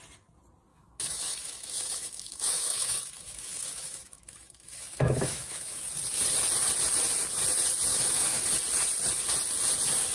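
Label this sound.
frying pan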